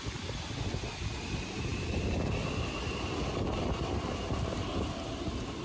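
Solaris Tramino low-floor tram running past and pulling away, its drive giving a faint high whine that rises a little. Gusts of wind buffet the microphone.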